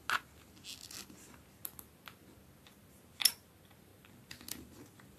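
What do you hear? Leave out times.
Plastic LEGO bricks clicking and snapping as small white pieces are pressed onto a grey plate: about half a dozen sharp clicks scattered through.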